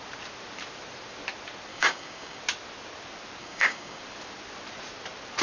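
Finger snaps: two sharp snaps about two seconds apart with a fainter click between them, then a duller, longer knock near the end.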